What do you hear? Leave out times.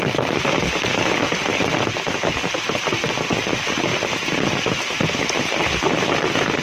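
Heavy rain falling on forest foliage and on puddles along a muddy path: a dense, steady patter of countless drops.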